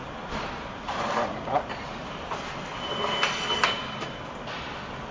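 Metal scraping and clunking as a bus wheel hub is worked off its axle, with a brief thin high squeal about halfway through, over a steady workshop background noise.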